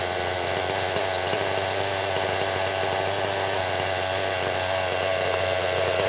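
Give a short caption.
Redline .53 two-stroke nitro engine with a Redline Hi Flow tuned pipe, running steadily at low speed in a T-Rex 600N model helicopter on the ground, with the rotor turning.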